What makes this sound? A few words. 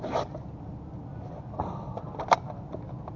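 airsoft rifle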